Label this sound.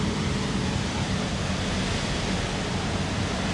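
ambient noise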